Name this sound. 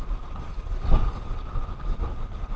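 wind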